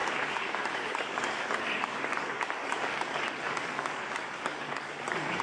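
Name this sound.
applause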